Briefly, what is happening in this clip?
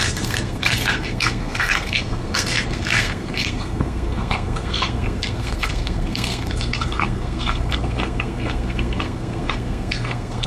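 Chewing crunchy fried chicken wings.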